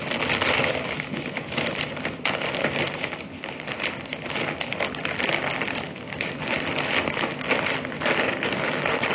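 Plastic wrapping crinkling and cloth rustling as a bundle of rolled white fabric is handled, a continuous run of small crackles.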